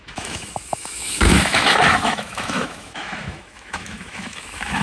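Mountain bike ridden past on a dirt jump trail, its tyres rushing over the packed dirt. A few faint clicks come first, then a sudden burst of tyre noise about one and a half seconds in that fades within about two seconds; it rises again near the end.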